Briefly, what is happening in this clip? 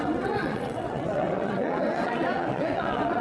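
Indistinct chatter: several people talking at once, with no single clear voice.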